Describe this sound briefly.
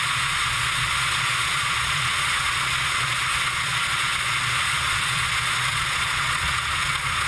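Steady wind rush over a tail-mounted GoPro in its housing, with the Pipistrel Virus ultralight's engine droning low underneath, as the plane comes in low and lands on grass.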